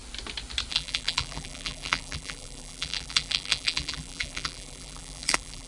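Typing on a computer keyboard: two runs of quick keystrokes with a short pause between them, as a password is entered twice. One much louder click near the end, a mouse click.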